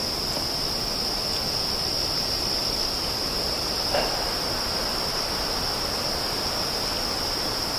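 Steady, unbroken high-pitched trilling of an insect chorus in the woods, over the even rush of wind through the trees.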